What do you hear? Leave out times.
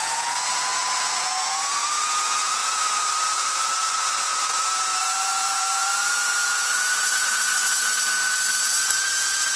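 Electric ducted fan with a 3D-printed seven-blade rotor and a Scorpion 2221-6 brushless motor spinning up to half throttle.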